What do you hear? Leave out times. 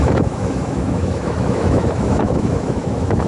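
Steady drone of a road vehicle driving at speed, heard from inside the cab: engine and tyre noise with wind rushing past.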